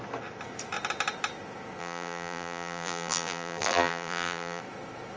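Small hard objects being handled on a workbench: a few light clicks and a quick run of ticks, then one louder knock about three and a half seconds in, over a faint low hum.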